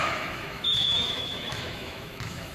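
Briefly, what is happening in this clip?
Voices calling out in a gymnasium during a volleyball match.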